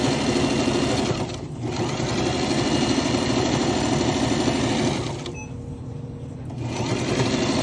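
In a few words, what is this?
sewing machine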